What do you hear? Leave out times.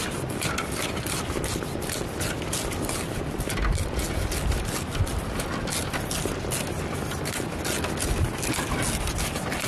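Green grass stalks being split lengthwise with a thin metal blade: scraping with irregular sharp clicks as the fibres give way.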